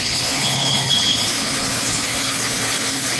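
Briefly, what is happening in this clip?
Fadal VMC 6030 CNC vertical machining center running with its spindle turning: a steady machine hum and hiss.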